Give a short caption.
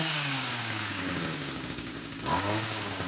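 Small two-stroke engine of a Stihl trimmer power head, running and being revved.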